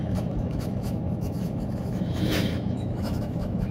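Pen scribbling on paper: faint scratching strokes, with a small swell about two and a half seconds in, over a steady low hum.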